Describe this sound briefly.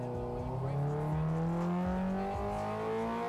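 Honda CB650R's inline-four engine making two wide-open-throttle power runs on a chassis dynamometer after an ECU flash tune.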